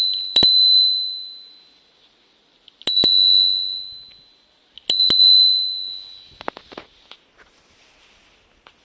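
The handlebar ding bell of an E Slide electric scooter, a Xiaomi-style bell with a spring striker, rung four times. Each strike gives one high, clear ding that fades over about a second. A few fainter clicks follow near the end.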